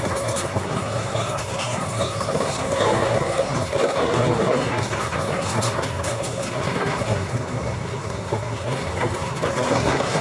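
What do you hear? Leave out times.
Cat 329E hydraulic excavator working demolition: its diesel engine running steadily under load while the bucket tears into a concrete-block wall, with continual crunching and clattering of breaking block and rubble and a few short, high squeals.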